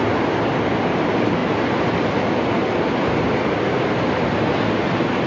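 Large belt-driven rotating drum mills (ball mills) running: a loud, steady rushing noise with no clear rhythm, which cuts off just before the end.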